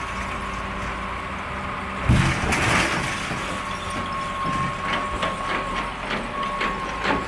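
Heavy diesel earth-moving machines, an excavator and a wheel loader, running while they drag a wrecked truck, with a steady high whine over the engine rumble. There is a loud scraping crunch about two seconds in and a few sharp knocks near the end.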